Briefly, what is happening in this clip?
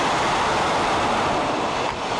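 Steady, loud rush of wind and engine noise inside the cargo hold of a military transport aircraft flying with its rear ramp open.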